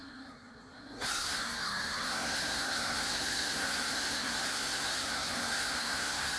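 FPV quadcopter's brushless motors and propellers whining, picked up by the camera on board. The throttle is cut at the start: the pitch falls and the sound goes quieter for about a second. Then it rises sharply and holds a steady whine as the drone cruises low.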